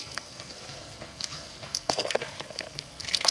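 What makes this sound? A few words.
pouring liquid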